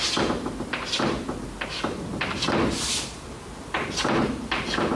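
Chalk on a blackboard: about ten short, irregularly spaced strokes, each starting with a tap and trailing into a brief scrape, as vertical lines are drawn down the letters.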